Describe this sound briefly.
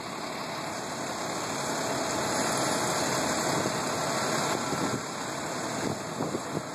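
Fire truck's engine running steadily while it pumps water into the hose lines connected to its pump panel.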